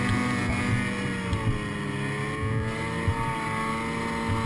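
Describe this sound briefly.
Ski-Doo Summit snowmobile's two-stroke engine running under load through deep powder, its pitch rising and falling with the throttle.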